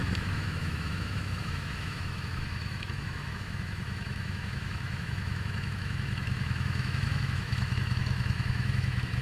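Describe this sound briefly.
Harley-Davidson Street 750's V-twin engine running at riding speed.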